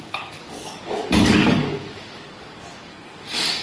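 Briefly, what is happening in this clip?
Several separate short knocks and rustles of handling at a grooming table.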